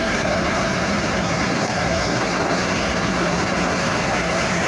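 Lionel 8040 toy steam locomotive running around the track: a steady whir of its electric motor and wheels on the metal rails, growing slightly louder after the power has been turned up.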